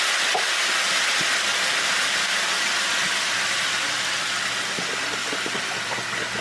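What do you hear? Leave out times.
Coconut cilantro cream sauce sizzling as it is poured into a hot pan of fried red snapper: a steady hiss that slowly dies down.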